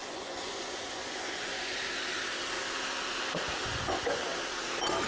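Chinese cabbage and bean sprouts sizzling in a hot wok over high heat, a steady hiss. A few light knocks in the second half and a brief, louder clatter near the end.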